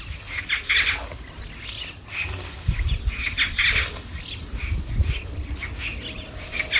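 Hands scraping and pressing dry, stony soil around a newly planted sapling, with dry grass rustling: a few short scratchy crunches spread over several seconds.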